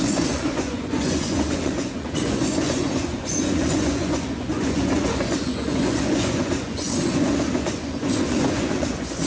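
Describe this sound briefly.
Freight train cars, mostly covered hoppers, rolling past close by: a steady, loud rumble of steel wheels on rail.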